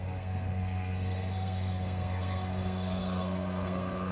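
Outboard motor of a small passenger boat running steadily as the boat moves across the water.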